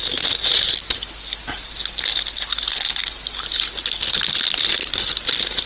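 A person chewing potato crisps with his mouth, making repeated soft crunches that grow louder and more frequent near the end.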